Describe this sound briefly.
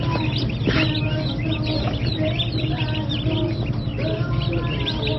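A crowd of baby chicks in brooder tubs peeping continuously, many short high chirps overlapping, over a steady low hum.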